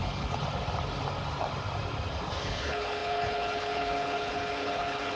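Fuel-station diesel dispenser pump switching on about three seconds in and running with a steady hum, after a couple of clicks from the fuel cap and nozzle being handled. A low rumble sits underneath at the start.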